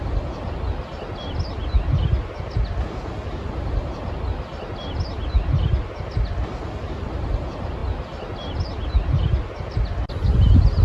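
Wind gusting over the microphone in a low rumble, strongest near the end. Birds chirp in short high notes throughout.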